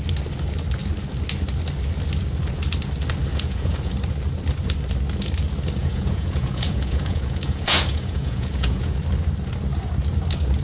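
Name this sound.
campfire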